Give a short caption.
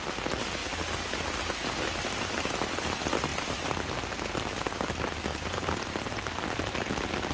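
Heavy tropical rain pouring down onto a flooded dirt yard and the trees around it: a steady, dense patter of drops.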